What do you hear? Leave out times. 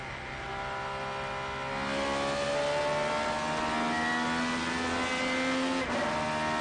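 Ferrari 333SP's 4.0-litre naturally aspirated V12, heard onboard. Through a slow section the engine pitch sags and rises, with several sharp throttle blips.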